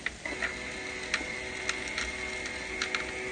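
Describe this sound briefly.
A 12 V 1100 GPH bilge pump running with a steady whine, driving water through a homemade venturi dredge nozzle.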